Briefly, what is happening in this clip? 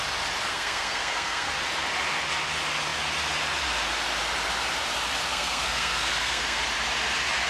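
Traffic on a rain-soaked street.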